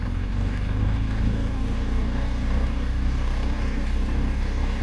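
BMW R1250 GS Rallye's 1254 cc boxer-twin engine running steadily at low revs as the motorcycle rolls slowly.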